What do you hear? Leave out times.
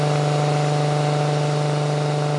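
Nissan R34 GT-R's built RB32/26 straight-six, heard inside the cabin, droning at steady cruising revs.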